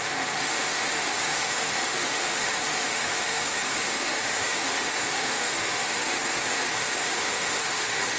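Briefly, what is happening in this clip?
Laser engraving machine running while it engraves a wooden sheet: a steady, airy whirring noise with a few faint steady tones running through it.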